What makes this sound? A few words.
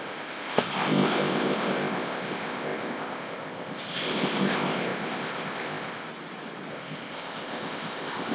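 ocean waves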